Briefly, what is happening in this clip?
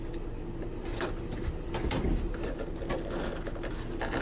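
A cardboard jersey box being handled and its lid opened: a few knocks and scrapes of cardboard.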